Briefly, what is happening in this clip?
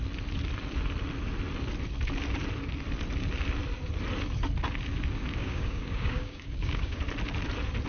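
Giant Reign full-suspension mountain bike riding fast down a dirt flow trail, heard through a GoPro's microphone: a steady low wind rumble on the mic, with crackly tyre-on-dirt noise and the rattle of the bike, and a few brief dips along the way.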